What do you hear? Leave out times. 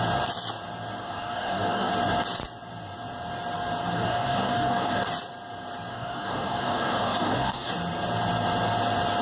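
Stick (arc) welding of small steel parts.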